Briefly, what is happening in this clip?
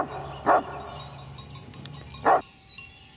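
Livestock guardian dog barking in bouts of short, loud barks.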